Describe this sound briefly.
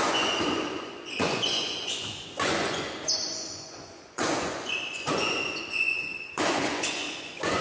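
Doubles badminton rally.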